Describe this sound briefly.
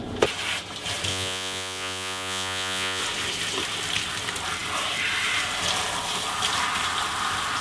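Handheld shower head spraying water onto a small dog's coat and the shower floor: a steady hiss of running water, with a few small knocks.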